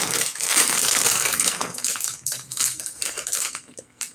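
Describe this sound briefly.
Crinkling and rustling as something is handled.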